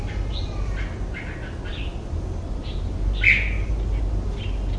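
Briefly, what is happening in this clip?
Caged red-whiskered bulbul singing: short chirps and whistled notes.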